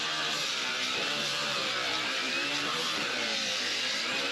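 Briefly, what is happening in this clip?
Handheld angle grinder cutting into old fiberglass-laminated structure: a steady high grinding whine whose pitch wavers up and down as the disc bites and eases.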